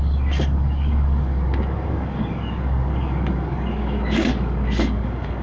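Cordless drill driving screws to mount the amplifier to the speaker box: a steady low motor rumble, with a sharp click about half a second in and two more near the end.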